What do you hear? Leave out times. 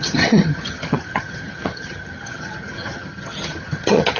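Mealtime handling noise: scattered clicks and knocks of hands and a spoon against a steel plate and plastic bowls as food is scooped up by hand.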